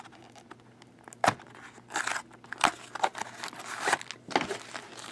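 A small cardboard trading-card pack box being handled and opened by hand: a few sharp clicks and short scraping rustles of cardboard.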